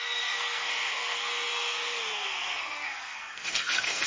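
Compact trim router running at a steady high pitch, then switched off about two seconds in, its pitch falling as the motor spins down. Near the end comes a louder, rough brushing noise.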